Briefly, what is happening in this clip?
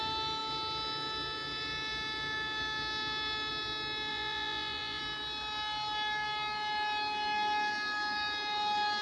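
Steady high mechanical whine with several overtones, its pitch sinking slowly, from the machinery of a chassis-dynamometer cell.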